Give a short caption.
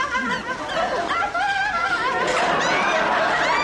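People giggling and laughing in quivering, high-pitched bursts.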